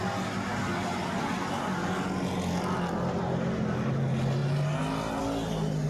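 Several dirt-track race car engines running at speed and loud, their pitches rising and falling as the cars go by.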